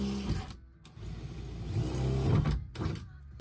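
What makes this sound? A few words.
power drill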